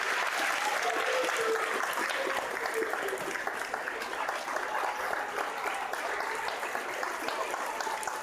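A large audience clapping: dense, loud applause that eases off slowly, with a few voices heard through it.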